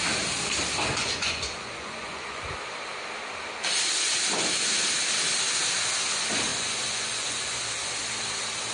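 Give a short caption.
Vacuum-forming machine's air system cycling.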